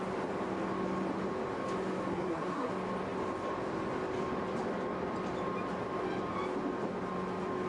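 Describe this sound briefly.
Tobu 20000 series electric train heard from inside the car while it runs: wheels rumbling and clacking on the rail over a steady hum. Through it comes the intense knock of a flat spot on a wheel, which comes and goes as the load shifts between the left and right wheels on a canted curve.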